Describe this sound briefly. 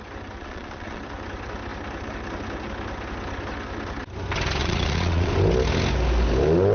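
A Ford Mustang and an old Landini tractor running side by side.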